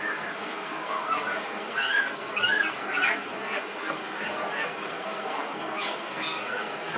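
Newborn puppies squeaking and whimpering: many short, high squeals that rise and fall, over a steady background hiss.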